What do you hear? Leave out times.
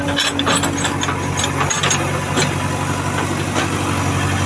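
JCB 3DX backhoe loader's diesel engine running.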